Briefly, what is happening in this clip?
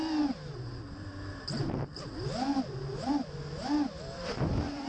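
Brushless motors and propellers of a 220-size FPV racing quadcopter, recorded through its onboard camera, whining with a pitch that rises and falls with the throttle.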